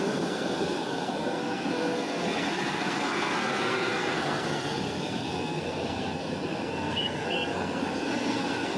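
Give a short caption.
Jet engines of a Boeing 787 climbing away after takeoff: a steady roar whose tone slowly shifts as the aircraft draws away.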